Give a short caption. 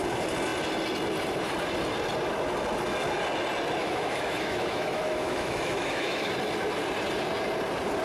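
Passenger coaches of an express train rolling past at speed: a steady, loud rushing rumble of wheels on rail, with a few faint, short, squealing tones from the wheels here and there.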